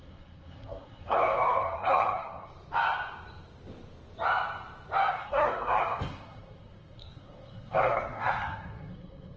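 A dog barking repeatedly in short bursts, in clusters of two to four barks, with a single sharp click about six and a half seconds in.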